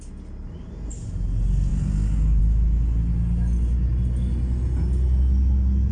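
Underfloor diesel engine of an LVT/S railbus, heard from inside the passenger compartment. About half a second in it throttles up to a loud, steady low drone as the railcar pulls away.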